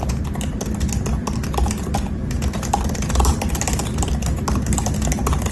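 Fast touch typing on an M2 MacBook Air's built-in Magic Keyboard, its scissor-switch keys giving a continuous run of quiet clicks.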